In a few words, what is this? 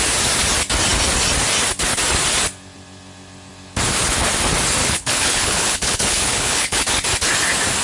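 air blow gun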